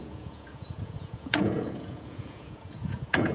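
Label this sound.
saw table frame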